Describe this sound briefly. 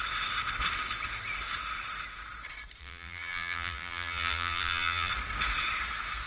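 Rushing hiss of sliding down a groomed ski slope: the snow scraping under the rider and the air rushing past a helmet-mounted action camera.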